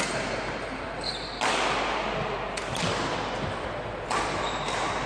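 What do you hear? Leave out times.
Badminton rally.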